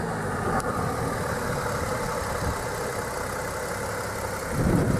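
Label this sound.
diesel engine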